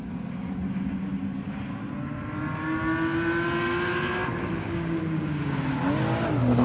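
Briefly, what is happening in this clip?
Speedway stock cars racing on a dirt oval, their engines revving up and dropping back as the pack goes through the turn and down the straight.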